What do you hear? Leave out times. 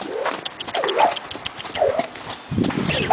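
A horse's hooves striking the arena footing as it moves loose, with several short pitched calls in between.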